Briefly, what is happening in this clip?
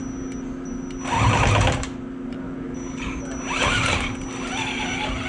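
Axial SCX10 RC scale crawler's electric motor and geared drivetrain whining steadily as it creeps up a wooden ramp.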